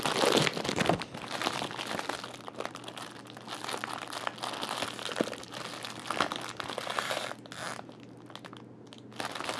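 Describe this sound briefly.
Clear plastic packaging bags crinkling and crackling as toy kunai are worked out of them by hand.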